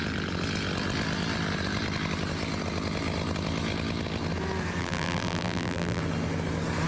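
Chainsaw running steadily at high revs, cutting through elm wood.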